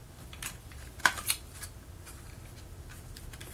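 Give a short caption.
Light clicks and taps of a Toshiba Walky KT-RS1 cassette player's casing being handled and turned over in the hands.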